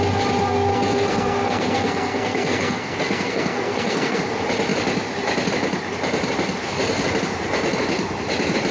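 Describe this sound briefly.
Locomotive-hauled Indian Railways express with sleeper coaches passing at speed.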